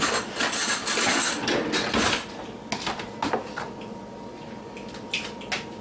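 Eggs being cracked and handled at a plastic mixing bowl: some rustling, one sharp knock about one and a half seconds in, then a few light clicks.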